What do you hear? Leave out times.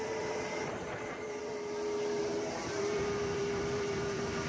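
Yamaha 150 hp V6 two-stroke outboard (OX66 saltwater series) running at cruising speed, over a rush of wind and water.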